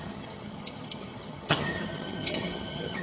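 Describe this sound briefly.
GM35 automatic wire cut-and-strip machine and its motorized two-bowl coiler running: a steady motor whine and hum whose pitch shifts a few times.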